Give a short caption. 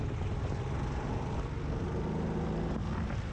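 Go-kart engine running at race pace, its revs rising and falling again and again through the corners, over a steady rumble of wind on the onboard microphone.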